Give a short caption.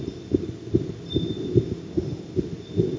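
A boy's heartbeat picked up by a chest-piece microphone pressed to his chest after exercise.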